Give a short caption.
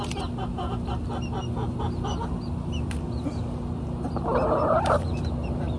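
Chickens clucking at close range, with short scattered calls now and then while they eat apples. A few sharp clicks sound in between, over a steady low hum.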